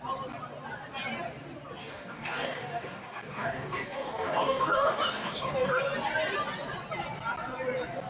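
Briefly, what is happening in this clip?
Indistinct chatter of many voices echoing in a school gymnasium, with no single voice standing out.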